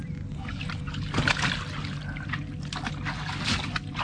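Water splashing and trickling, with a couple of louder splashes, about one and a half seconds in and again near the end.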